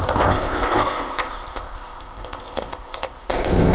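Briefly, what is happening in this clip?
Car collision aftermath.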